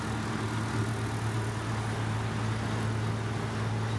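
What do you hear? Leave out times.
Heavy diesel engines of road-paving machinery and dump trucks running steadily, a continuous low hum.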